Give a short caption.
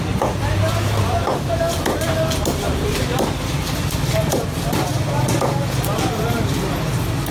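Knife and cleaver chopping fish on a thick wooden chopping block: many sharp, irregularly spaced knocks over a steady low background rumble.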